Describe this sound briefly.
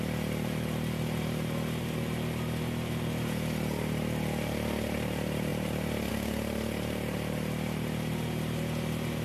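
Small engine of a rice harvesting machine running steadily at a constant speed.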